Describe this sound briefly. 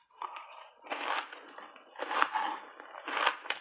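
Crunching and chewing of crushed ice soaked in matcha tea, bitten off in big mouthfuls: dense runs of crisp crunches with a few brief pauses between bites.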